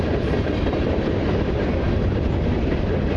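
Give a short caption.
Freight cars of a long mixed freight train rolling past: a steady rumble and clatter of steel wheels on the rails.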